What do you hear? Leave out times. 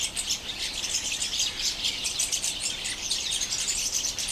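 Many small birds chirping together in a tree, a dense, unbroken chatter of overlapping calls.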